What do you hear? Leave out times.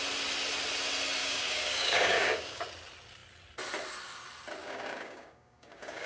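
Corded electric drill driving a screw up through the metal of a pergola post.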